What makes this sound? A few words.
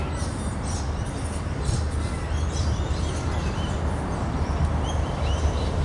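bird chicks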